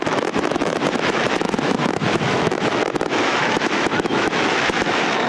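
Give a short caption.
Fireworks finale barrage: many shells bursting and crackling in rapid, overlapping succession.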